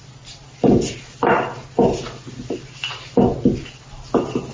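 Wooden rolling pin rolling out noodle dough on a granite counter: a run of dull knocks, about one every half second to second, beginning about a second in, as the pin is pushed and pulled in strokes.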